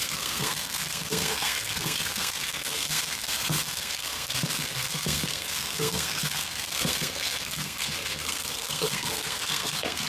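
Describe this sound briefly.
A hand in a disposable plastic glove tossing and squeezing seasoned bracken fern stems in a frying pan: continuous, irregular crinkling of the glove with small clicks as the stems are worked.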